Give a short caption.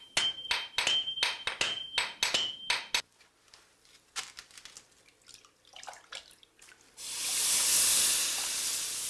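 Hand hammers striking red-hot tamahagane steel.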